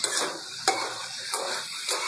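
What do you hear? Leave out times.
Metal spatula scraping against a kadai, stirring and turning pointed gourds in frying spice paste in about seven even strokes, over a steady hiss of frying.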